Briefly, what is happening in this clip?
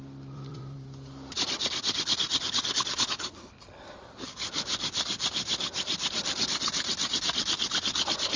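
Friction-fire drill.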